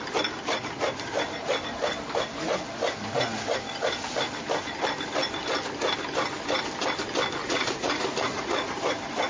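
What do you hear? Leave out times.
Motor-driven chaff cutter chopping leafy green fodder.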